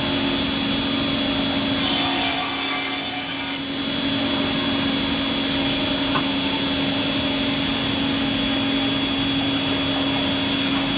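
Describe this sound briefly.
Woodmaster WM-442R double-end cut-off saw running: a steady hum from its spinning circular blades and motors.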